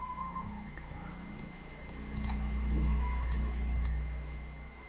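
Computer mouse clicking: a handful of separate short clicks spread a second or so apart, over a low steady hum.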